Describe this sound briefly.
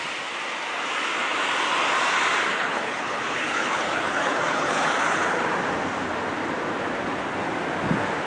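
Sea waves washing against a rocky shore, the rush swelling and fading in slow surges.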